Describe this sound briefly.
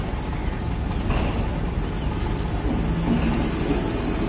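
A steady low engine rumble, like heavy machinery running.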